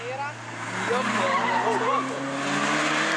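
Car drifting: tyres skidding on the asphalt while the engine runs steadily, the tyre noise building after about a second.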